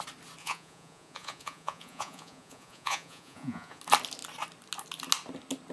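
The plastic case of a laptop battery pack and its cell string being pried apart by hand. It gives irregular sharp cracks, clicks and crinkles, loudest about four seconds in.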